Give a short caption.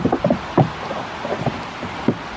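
Goat kids sparring on a wooden deck.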